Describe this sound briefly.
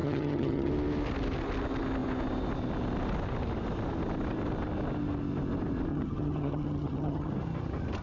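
Apollo Z20 pit bike engine running under throttle on a test ride.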